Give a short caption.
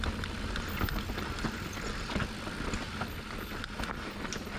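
Mountain bike descending a rocky downhill trail: a continuous rush of wind across the camera microphone, tyres rolling over rock and dirt, and frequent small knocks and rattles from the bike.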